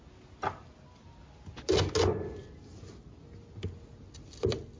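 Kitchen cleaver chopping through corn cobs on a chopping board: about six heavy, irregularly spaced blows, the loudest a quick pair about two seconds in.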